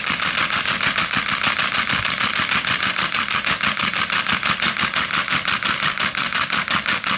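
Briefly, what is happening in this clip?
Homemade compressed-air engine with a brass cylinder and valve running steadily.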